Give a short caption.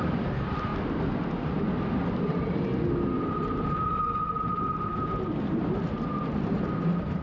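Wooden roller coaster train running along its wooden track: a loud, steady rumble of the wheels and rushing air.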